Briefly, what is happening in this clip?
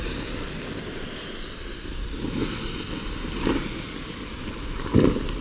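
Water poured from a bucket onto hot campfire coals, hissing and sizzling steadily as it turns to steam while the fire is put out.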